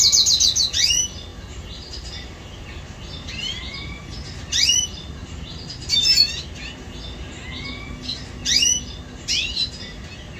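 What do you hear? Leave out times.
Red siskins singing and calling.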